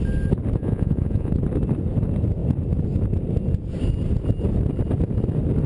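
Airflow rushing over the microphone of a paraglider in flight, heavy and steady. A variometer beeps about twice a second near the start and again from about two-thirds of the way through, higher-pitched the second time: the sign that the glider is climbing in a thermal.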